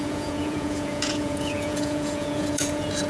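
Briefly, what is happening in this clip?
Irregular clicks and taps of a screwdriver and screws against a hard drive's sheet-metal mounting plate as new rubber grommet isolators are pressed in and screwed down, with a few sharper knocks, over a steady low hum.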